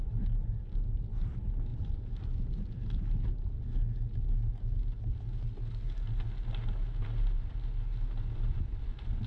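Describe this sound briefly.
Wind rushing over an action camera's microphone and bicycle tyres rumbling on pavement while riding, with a few sharp clicks along the way.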